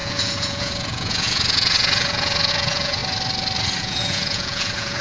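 Passenger train coaches rolling past on the rails with a steady rumble and hiss, while the level-crossing warning signal sounds two alternating tones, switching about once a second.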